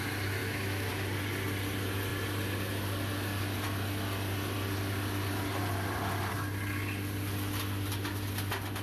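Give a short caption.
Hamech DF140 round-pole milling machine running under load: a steady low motor hum with the cutter head spinning as square timber is fed through and milled round.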